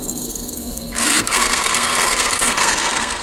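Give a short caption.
Rotary telephone dial being turned and running back, a fast clicking whir in two stretches.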